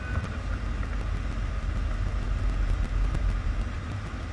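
Steady low rumble of airflow and engine noise inside a Boeing 747's cockpit in flight.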